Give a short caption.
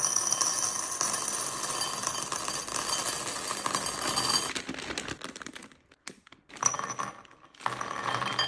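M&M's poured from the packet into a ceramic bowl: a dense rattle of hard-shelled candies on ceramic.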